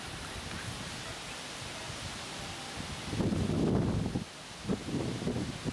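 Wind on the microphone over a steady outdoor hiss, with a stronger low gust starting about three seconds in and lasting about a second, and another near the end.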